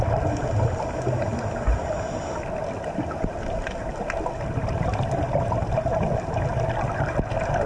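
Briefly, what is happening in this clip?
Underwater sound through a camera's waterproof housing.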